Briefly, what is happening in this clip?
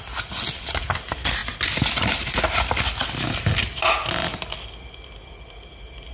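A cassette tape and its clear plastic case being handled: scattered plastic clicks and taps, and the folded paper insert rustling as it is taken out and opened.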